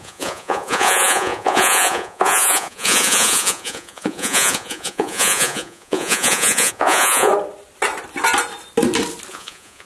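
A scraper scraping concrete residue off a wooden formwork plank to clean it for reuse: about a dozen rough, rasping strokes in an uneven rhythm, stopping shortly before the end.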